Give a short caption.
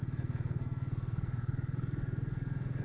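Royal Enfield Meteor 350's single-cylinder engine running steadily while the motorcycle cruises, over a steady rush of wind and road noise.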